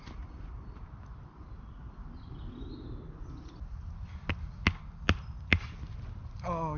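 Heavy canvas tent fabric handled and rustled over leaf litter, then four sharp knocks about half a second apart. A man's voice cuts in near the end.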